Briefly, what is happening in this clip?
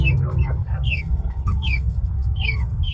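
Chickens settling to roost.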